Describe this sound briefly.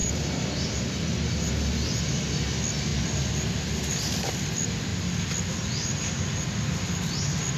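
Outdoor garden ambience: a steady high-pitched insect drone.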